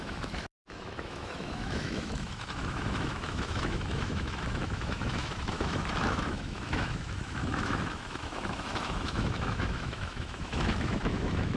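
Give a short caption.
Wind rushing over the camera microphone, with the rumble and rattle of a mountain bike rolling fast down a dirt trail.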